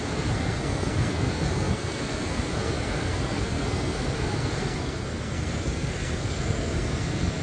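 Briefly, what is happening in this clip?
Fast mountain river rushing over rocks.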